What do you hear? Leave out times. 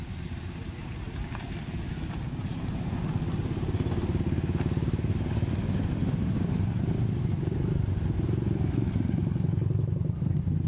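Heavy diesel engine running.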